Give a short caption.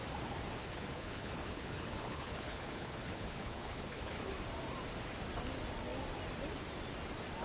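Rainforest ambience dominated by close insect stridulation.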